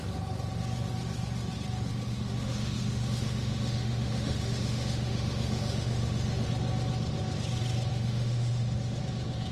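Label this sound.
diesel locomotive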